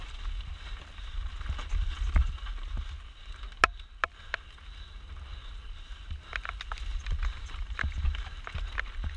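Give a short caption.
Mountain bike descending a rough race trail at speed: a steady rush of wind and tyre noise, with many irregular sharp knocks and rattles as the bike hits bumps and rocks. A low rumble of wind buffets the action camera's microphone throughout.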